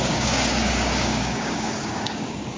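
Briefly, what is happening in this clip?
Road traffic: a large truck passing on the road.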